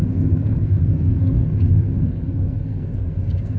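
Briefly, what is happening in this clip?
Car driving along a mountain pass road, heard from inside the cabin: a steady low rumble of engine and tyres.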